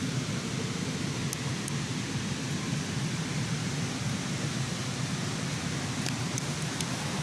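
Steady rushing of a mountain creek: an even hiss of running water.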